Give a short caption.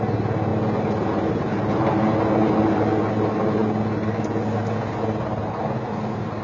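Helicopter hovering low, its rotor and turbine engine running steadily.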